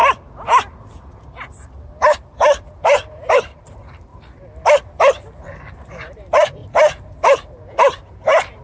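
A dog barking repeatedly: short, sharp barks about two a second, in runs of two to four with brief pauses between.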